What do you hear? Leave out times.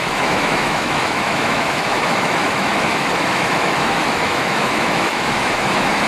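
Steady rushing noise of heavy rain and flowing floodwater.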